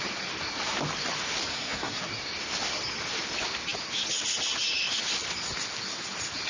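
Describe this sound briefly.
Tropical forest ambience.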